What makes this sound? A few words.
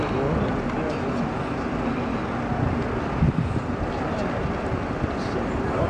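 street ambience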